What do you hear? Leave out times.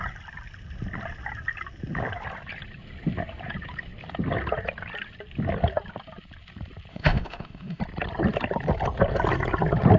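Water gurgling and sloshing around a camera held underwater, in irregular short bursts.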